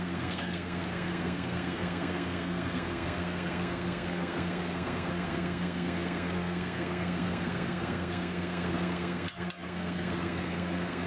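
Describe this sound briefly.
Steady mechanical hum at a street-food griddle.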